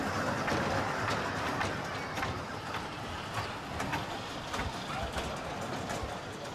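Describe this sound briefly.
Small fairground kiddie train running on its narrow rail track, with irregular clicks of the wheels over the rail joints.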